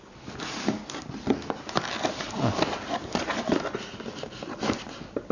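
Cardboard box being opened: a knife cutting through packing tape, then the flaps scraping and crackling as they are pulled open, a string of short, irregular crackles and scrapes.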